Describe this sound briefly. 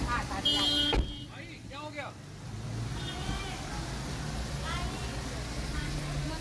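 A steady low rumble of rain and street traffic with voices.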